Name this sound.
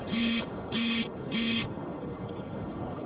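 buzzer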